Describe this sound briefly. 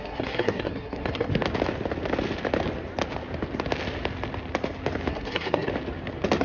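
Many fireworks going off all around at once: a continuous barrage of bangs and crackling.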